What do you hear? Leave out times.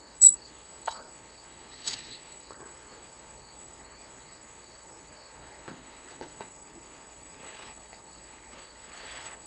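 Steady insect chorus.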